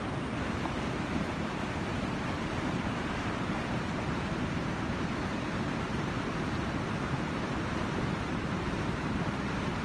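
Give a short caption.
Heavy floodwater rushing through the gates of a river headworks and churning below the weir: a loud, steady, unbroken rush.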